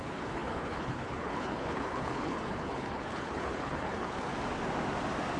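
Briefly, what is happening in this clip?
Steady rushing outdoor noise aboard a paddle steamer.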